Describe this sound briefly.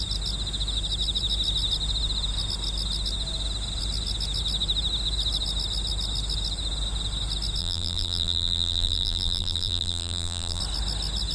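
Night insects chirping: a steady high trill.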